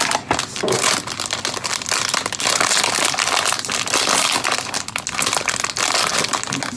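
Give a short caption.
Foil wrapper of an Upper Deck Black Diamond hockey card pack being torn open and crumpled in the hands.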